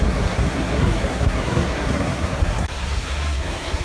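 Wind buffeting the microphone: an uneven low rumble with a steady outdoor hiss beneath it.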